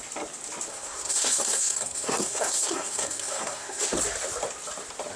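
Wet concrete tipped from a bucket into wooden wall formwork: gritty rushing and scraping as the mix slides down between the forms, with scattered knocks, loudest about a second in.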